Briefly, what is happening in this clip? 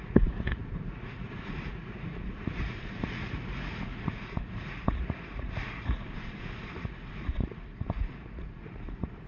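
Horse's hoofbeats on grass, heard from a camera on the rider, with wind rushing over the microphone.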